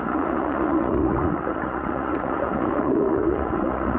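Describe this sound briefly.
Muffled underwater water noise heard through a camera held just below the surface: steady sloshing and gurgling, dull and with no high end.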